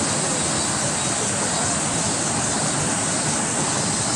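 Steady, even high-pitched hiss of outdoor background ambience, with no distinct events standing out.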